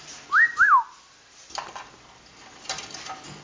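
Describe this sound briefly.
Lorikeet splashing in its water dish.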